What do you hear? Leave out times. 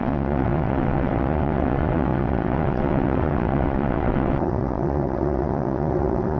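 Steady cabin noise inside a Boeing 737 MAX 9 in flight.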